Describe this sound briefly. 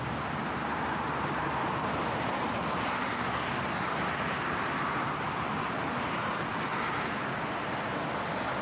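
Steady road traffic noise.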